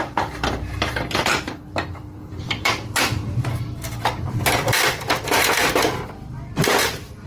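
Irregular clicks and knocks of plastic parts on a Canon iR copier paper cassette as a repaired lock piece is fitted into place.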